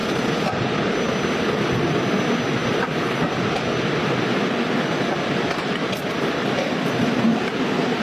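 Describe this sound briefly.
Food-factory processing line running: a steady, dense mechanical clatter from conveyors carrying metal trays of rice.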